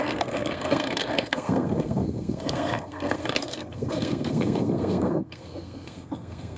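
Metal pump-out deck-fill cap being screwed down tight with a deck key, its threads grinding in three turns before it stops about five seconds in.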